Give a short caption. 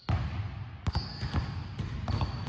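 Basketballs dribbled on a gym floor with short sneaker squeaks, the bounces echoing in the hall. A few single bounces come first.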